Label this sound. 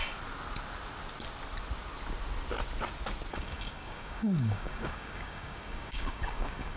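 chewing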